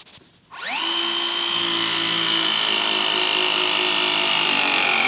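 Battery-powered pipe press tool running its crimp cycle on a copper gas fitting: the motor starts about half a second in with a quick rising whine, runs steady, and sags in pitch near the end. This is the press jaws crimping the fitting onto its internal O-ring to make a solid joint.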